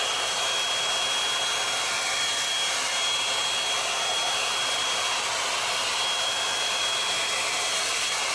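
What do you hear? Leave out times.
Revlon One-Step Volumizer hot-air brush running.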